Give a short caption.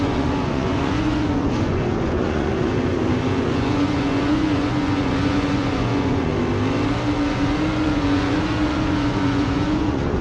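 Wingless 410 sprint car's methanol-burning 410 cubic-inch V8 running hard at racing speed on a dirt oval, heard from the cockpit.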